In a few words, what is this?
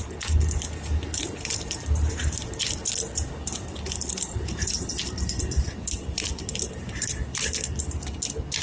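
footsteps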